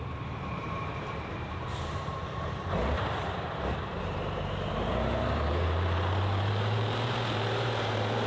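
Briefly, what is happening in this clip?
Heavy 6x6 trial truck's diesel engine working hard in sand, revs swelling and falling.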